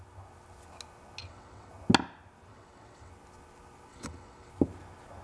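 A few sharp, separate clicks and knocks, the loudest about two seconds in, as the stiff brush holder on the end bell of a 1920s Century repulsion-start induction motor is forced round by hand. The motor itself is not running.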